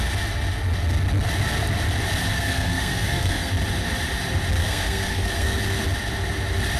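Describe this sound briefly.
Motorcycle riding at speed on a gravel road, heard from a helmet camera: a steady engine drone buried in heavy wind rush on the microphone.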